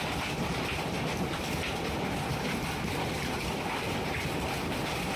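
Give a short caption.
Hailstones pelting down in a heavy hailstorm, a loud, dense, unbroken clatter.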